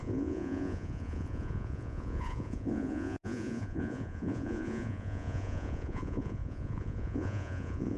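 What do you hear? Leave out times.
Off-road racing engine heard up close, revving hard and falling back again and again as the rider accelerates, shifts and rolls off through the course.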